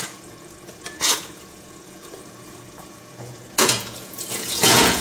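Roasted tomatoes being dropped into a glass blender jar: two short knocks early, then a louder clattering, rustling stretch near the end as the filled jar is handled.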